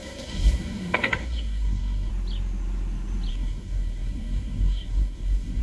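BMW N52 straight-six cranking and firing up about half a second in, then settling into a steady idle near 1000 rpm. The owner is chasing a rough idle on this engine.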